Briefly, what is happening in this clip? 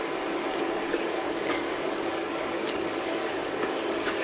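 Thick tomato chutney with haddock simmering in a non-stick pan while being stirred with a wooden spoon: a steady wet bubbling hiss with scattered soft crackles and light spoon clicks.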